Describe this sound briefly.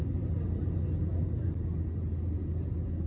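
Inside the cabin of a jet airliner on final approach: the steady, deep rumble of the turbofan engines and rushing air, unchanging throughout.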